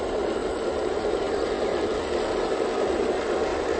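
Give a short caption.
A 1/10-scale RC crawler's 540-size electric motor and geartrain run steadily under load as its mud-caked tyres spin and churn through wet, sandy mud.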